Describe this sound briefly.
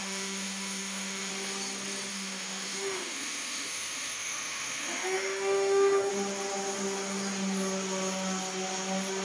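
Electric orbital palm sander running against fiber-board ceiling panels, sanding the joints level before putty and paint.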